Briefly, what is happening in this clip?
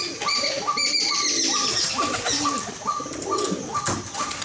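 Domestic pigeons cooing softly as they feed, with a few bursts of wing flapping.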